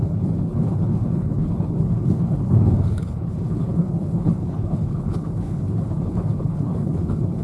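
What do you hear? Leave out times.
Steady low engine and tyre drone heard inside a moving car's cabin.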